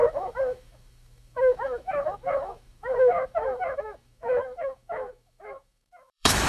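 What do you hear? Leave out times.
A dog yipping and whining in quick, short, repeated calls.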